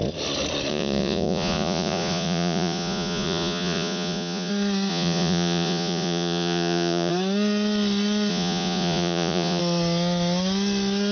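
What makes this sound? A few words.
chainsaw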